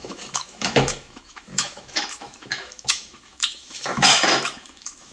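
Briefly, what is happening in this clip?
A person eating noodles close to the microphone.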